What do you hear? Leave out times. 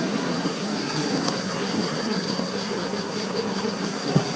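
Honey bees buzzing steadily around an open hive as a frame is worked out, a dense even hum.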